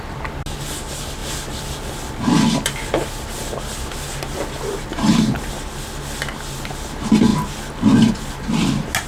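A metal ladle stirring a thick chicken and potato curry in a large metal pot, rubbing and scraping against the pot in about five short strokes, followed by a few light metallic clinks near the end.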